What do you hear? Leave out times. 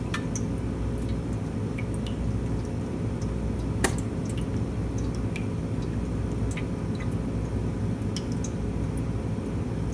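A cat lapping water from a stainless steel bowl: faint, scattered wet clicks over a steady low hum.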